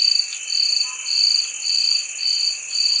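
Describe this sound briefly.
Night chorus of crickets and other insects: steady high-pitched shrilling.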